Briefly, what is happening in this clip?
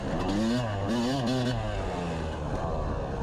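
Yamaha YZ250 single-cylinder two-stroke dirt bike engine under riding load, revving up and down again and again as the throttle is opened and closed through the track's jumps and turns.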